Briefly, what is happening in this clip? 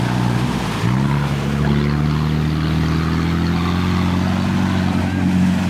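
Nissan 4x4's engine revving hard under load as it churns through a deep clay mud pit, with mud and water rushing and splashing.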